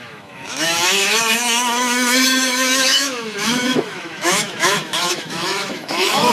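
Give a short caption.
Two-stroke gas engine of a 1/5-scale short course RC truck, very loud, revving up and down as the throttle is worked around the dirt track.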